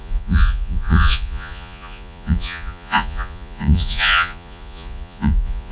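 Clear slime being pressed and folded by hand through crushed eyeshadow powder and glitter in a glass dish: irregular sticky squishes and crackling clicks, about a dozen.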